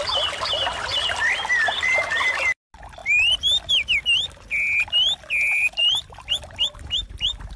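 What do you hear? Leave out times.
Small songbirds chirping in quick, repeated rising-and-falling calls, with abrupt cuts.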